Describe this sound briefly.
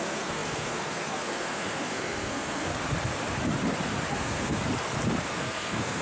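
Rainwater runoff rushing steadily over stones and through brush in a normally dry rambla swollen by heavy rain.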